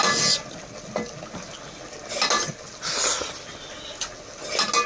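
Spoons and other utensils clinking and scraping on metal plates during a meal: a few separate sharp clinks with brief ringing, one near the start, one in the middle and a pair near the end.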